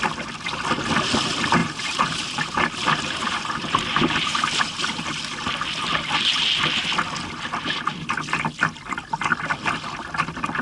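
Water sloshing and splashing around a kayak on choppy water, an uneven run of small splashes and lapping against the hull.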